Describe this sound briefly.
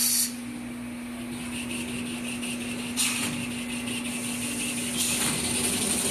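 Kitchen-towel paper rewinding machine running.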